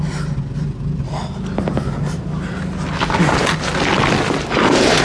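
A low steady hum under a quiet lull in a combat film's soundtrack. About halfway in come irregular scuffling and rustling of a soldier's gear, with heavy breathing.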